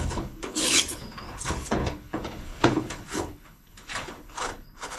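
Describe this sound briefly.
Rigid foam insulation board being cut with a utility knife, handled and pressed down onto the floor.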